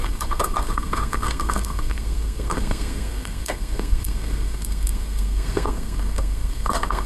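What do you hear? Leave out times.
Scattered small clicks and taps of hands working on a laptop's display lid assembly: the WLAN antenna cable being fitted into the lid.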